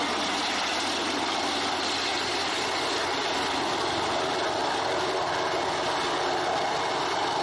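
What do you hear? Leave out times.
Airbus H225M Super Cougar helicopter flying low and hovering: the whine of its twin turboshaft engines over the steady rush of the main rotor, loud and unbroken.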